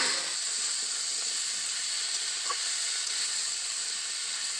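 Cut pumpkin sizzling in hot oil and fried spice paste in a kadai: a steady frying hiss, loudest in the first half-second.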